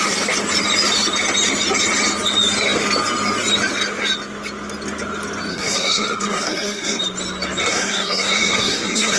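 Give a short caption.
Caterpillar D8T crawler dozer's diesel engine running steadily under load as its rear ripper tears through rocky ground, with short high squeaks from the steel tracks now and then.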